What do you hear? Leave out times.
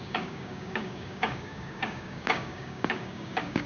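Ticking of a Civil War-era American walnut 8-day spring-driven wall clock, its pendulum movement beating a steady, even tick-tock.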